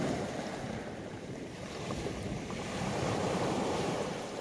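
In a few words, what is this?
sea waves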